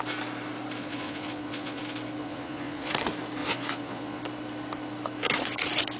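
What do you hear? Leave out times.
A folded paper note and a crumpled printed wrapper handled and crinkled close to the microphone.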